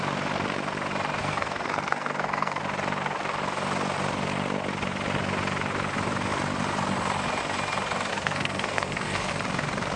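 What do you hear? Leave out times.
CH-53 heavy-lift helicopter flying in close.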